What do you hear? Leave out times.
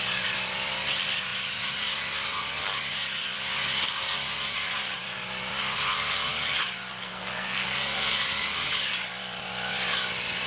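Backpack brush cutter's small petrol engine running hard while the spinning head cuts through thick grass and brush.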